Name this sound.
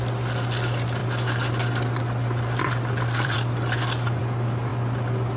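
spaghetti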